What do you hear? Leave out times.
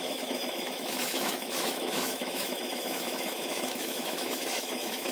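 Homemade corn sheller, a spinning wheel driven by a reused ceiling-fan motor, stripping kernels off a corn cob held against it: a steady, dense rattle of kernels flying off, with many small clicks.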